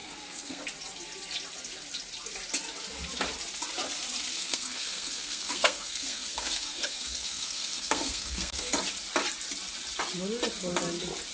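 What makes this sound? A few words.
frying onion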